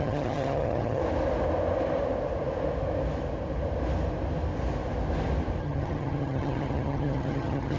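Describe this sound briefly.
Hokushin Kyuko 7000-series electric train running on the Seishin-Yamate subway line, recorded aboard: a steady rumble of wheels and motors.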